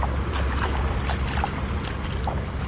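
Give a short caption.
Steady wind noise on the microphone over shallow seawater washing across sand and bare feet, with small scattered splashes.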